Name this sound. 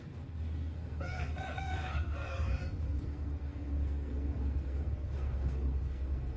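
rooster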